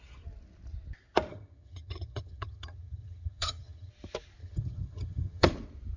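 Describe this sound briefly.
Knives chopping goat meat on a wooden stump block and cutting board.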